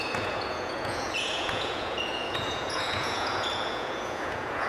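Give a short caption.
Basketball game play on a hardwood court: sneakers squeaking on the floor in many short, high-pitched chirps, with the ball bouncing now and then.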